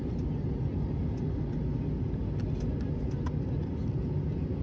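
Steady low rumble of a jet airliner's cabin in flight, the engines and airflow heard from a window seat over the wing, during the descent toward landing.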